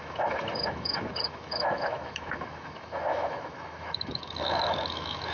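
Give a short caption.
Cyclocross bike rolling fast over bumpy grass, rattling.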